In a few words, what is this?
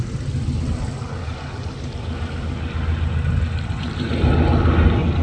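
airplane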